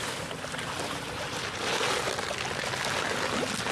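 Pond water splashing and sloshing, with many small splashes, from feed crates being moved in the water and hungry fish feeding at the surface. A louder burst of splashing about two seconds in.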